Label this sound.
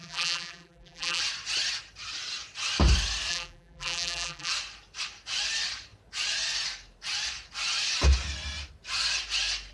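toy car motor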